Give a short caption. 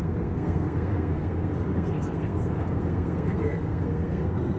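Jet airliner cabin noise in flight beside the wing engine: a steady low rush of air and turbofan engine.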